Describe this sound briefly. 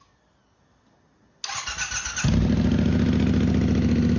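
Birds chirping faintly over a quiet background, with a few light clicks.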